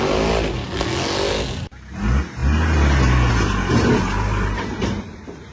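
A truck's engine at high revs with a hiss of spraying mud as it ploughs through a flooded mud pit. About two seconds in this cuts to a Nissan Patrol Y61's engine revving in low, rumbling surges as it climbs a rocky creek bank, easing off near the end.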